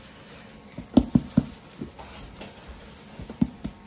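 Hand patting a seasoning rub onto the skin of a raw plucked goose: soft, irregular slaps, a quick run of them about a second in and a few more near the end.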